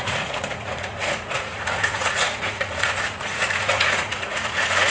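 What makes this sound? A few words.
food crushing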